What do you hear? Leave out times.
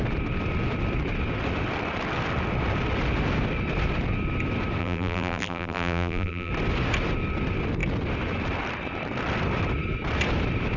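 Steady rushing of air over the onboard camera's microphone on the descending Stiga rocket.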